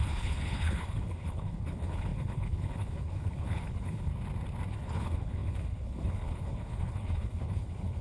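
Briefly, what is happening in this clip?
Airflow buffeting the camera microphone while flying under an open ram-air parachute canopy.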